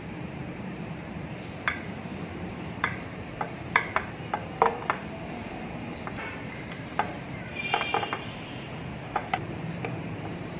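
Knife and cake server tapping and scraping against a glass baking dish while a slice of baked clafoutis is cut and lifted out: about a dozen light, irregular clicks, one near the end ringing briefly.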